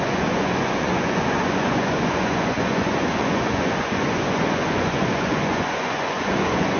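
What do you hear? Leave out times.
River water pouring through sluice gates, a steady rushing noise.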